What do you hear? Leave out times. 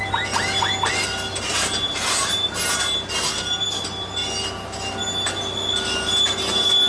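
Komatsu PC1250 excavator's steel crawler tracks clanking and squealing as the machine travels, over the steady low hum of its diesel engine.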